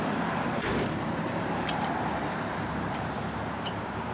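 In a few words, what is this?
trunk lid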